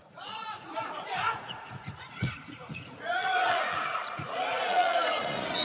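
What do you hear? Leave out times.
Indoor volleyball rally: the ball is hit with sharp smacks a few times.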